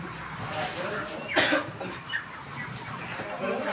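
Men's voices talking over broiler chickens clucking, with one sharp, loud noise about one and a half seconds in.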